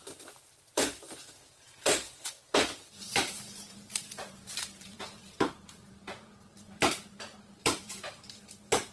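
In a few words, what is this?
chopping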